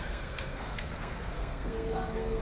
Zhongshan District, Keelung - soundwalk
Walking through the old mall, Sony PCM D50 + Soundman OKM II
台北市 (Taipei City), 中華民國, 24 June, 18:00